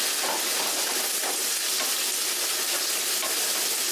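Pepper bacon frying in a skillet with a steady sizzle, stirred and scraped around the pan by a utensil every so often.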